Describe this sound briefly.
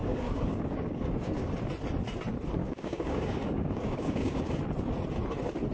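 Passenger train coach running along the track, wheels rumbling on the rails, with wind buffeting the microphone held out of the open doorway. The noise is loud and steady.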